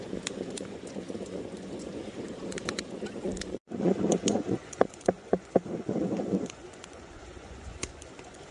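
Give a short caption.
A small stream running, with scattered little clicks.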